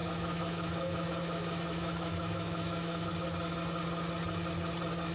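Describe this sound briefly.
A small motor humming steadily.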